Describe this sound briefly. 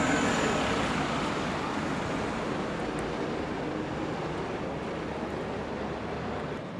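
Bus engines and street traffic.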